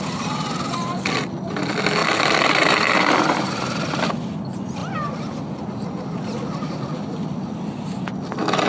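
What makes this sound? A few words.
RC truck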